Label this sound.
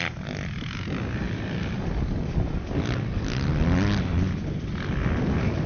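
dirt bike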